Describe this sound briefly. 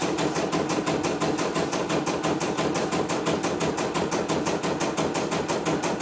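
CNY computerized embroidery machine stitching a design during a test run, its needle going in a rapid, even stream of stitches.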